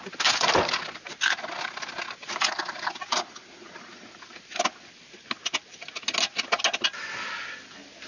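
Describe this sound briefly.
Irregular metallic clinks, clicks and short rattles of a spanner, bolts and small fittings as a return line filter housing is bolted onto a steel hydraulic oil tank.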